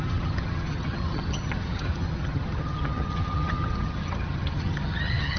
楓樹腳公園, Bade Dist., Taoyuan City - in the Park
in the park, birds sound, traffic sound
Bade District, Taoyuan City, Taiwan, 18 July 2017, 17:41